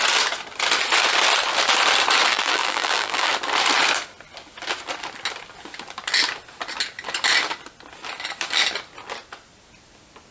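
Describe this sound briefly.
Brown paper bag crinkling as it is unfolded and opened.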